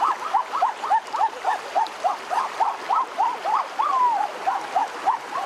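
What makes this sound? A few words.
animal call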